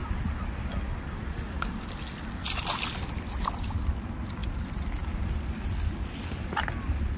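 Wind rumbling on the microphone, with water sloshing at the shoreline and a few short splashes, the clearest about three seconds in and again near the end.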